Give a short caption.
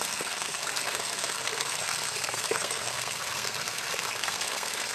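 Steady running water, trickling and splashing without a break.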